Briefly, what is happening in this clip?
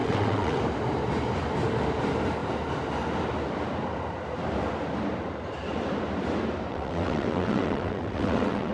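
Tokyo Metro 2000 series subway train pulling out, its traction motor whine rising steadily in pitch as it accelerates away over the running noise. After a sudden cut, an 02 series train runs in along the platform with a steady rumble and a brief high squeal.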